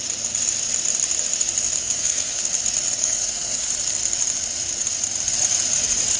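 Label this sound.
car horn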